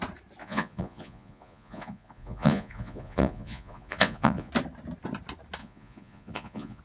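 Irregular clicks, taps and rattles of a scrog net's wire hooks and cord being hooked onto a grow tent's frame poles by hand. A low hum comes in about two and a half seconds in.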